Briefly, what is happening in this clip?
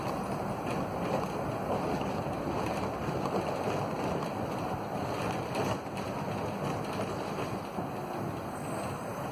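Cabin noise of a Volvo B9SALF low-floor city bus under way, with its Volvo D9A diesel running: a steady rumble of engine and road noise, with a few short rattles from the body.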